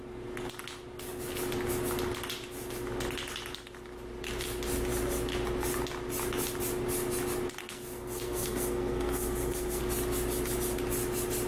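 Aerosol spray-paint can hissing in long passes as paint is sprayed onto the rifle, with brief breaks between passes. A steady low hum runs underneath.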